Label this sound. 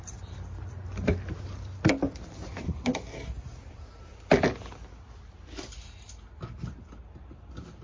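handling noise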